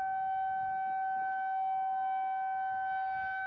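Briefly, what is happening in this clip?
Federal Signal 2001-SRNB rotating siren sounding a steady single tone during a test, its loudness dipping now and then as the head turns away.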